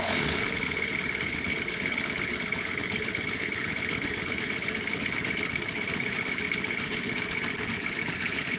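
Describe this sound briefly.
Homemade outboard's 31cc four-stroke Honda GX31-clone engine pull-started.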